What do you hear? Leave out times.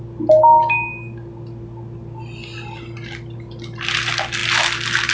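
A clear plastic zip-top bag with a little water in it being twisted and handled.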